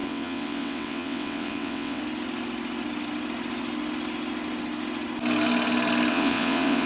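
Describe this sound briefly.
Bell & Howell 253A 8mm film projector running, its motor and film mechanism giving a steady hum.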